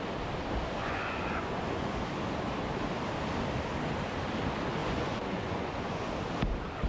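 Steady rush of whitewater churning around a kayak surfing a standing wave, with water splashing against the hull. A single knock near the end.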